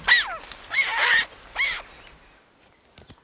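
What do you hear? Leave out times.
Animal cries.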